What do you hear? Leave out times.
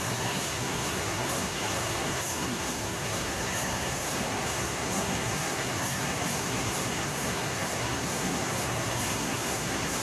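US Bottlers PF-24 bottle filler running, a steady loud rushing noise with a thin high whine.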